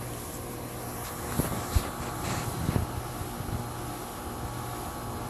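Crompton Greaves High Breeze ceiling fan running normally: a steady motor hum with the rush of air off its blades. A few faint knocks come about one and a half to two and a half seconds in.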